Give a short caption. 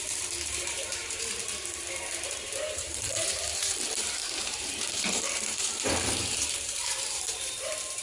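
Wooden spatula stirring and scraping crisp idli pieces around a non-stick frying pan, a run of small scrapes and clicks over a light sizzle, with a few sharper knocks of the spatula against the pan.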